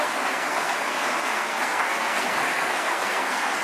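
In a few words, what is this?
audience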